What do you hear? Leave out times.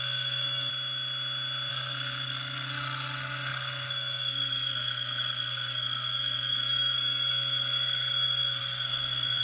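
Radio-controlled model helicopter's motor and rotor running, heard close up from a camera mounted on its body.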